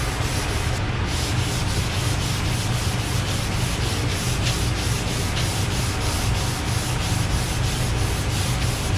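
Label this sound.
sanding block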